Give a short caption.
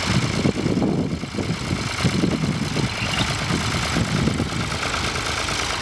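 Ford 3000 tractor's three-cylinder engine running steadily while it works with a mounted plough.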